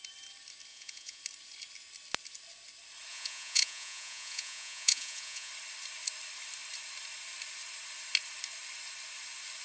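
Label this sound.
metal parts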